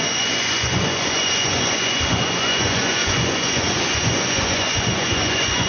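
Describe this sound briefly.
Jet engine of a jet-powered drag racer running at full power: a loud, steady rush with a high whine.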